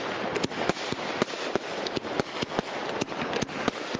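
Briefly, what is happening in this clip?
Aerial fireworks going off in fast volleys.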